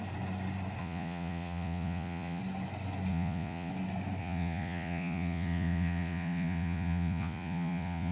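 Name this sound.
combine harvester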